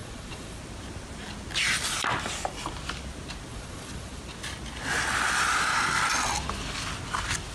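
Pages of a paperback picture book handled and turned by hand: a short paper rustle with a sharp tap about one and a half seconds in, then a longer paper rustle lasting about a second and a half.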